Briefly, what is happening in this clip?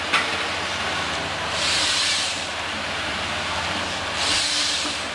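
Komatsu tracked forestry harvester at work, its diesel engine running with a steady low hum.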